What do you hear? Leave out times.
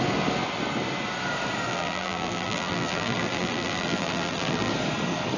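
Fendt 936 Vario tractor's diesel engine working hard under load, pulling a six-furrow Lemken Juwel 8 reversible mounted plough through the soil.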